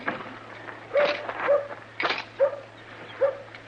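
A man groaning and whimpering in pain in short breaths, about two a second, starting about a second in: an old man who has just been kicked while down, with a possibly cracked rib.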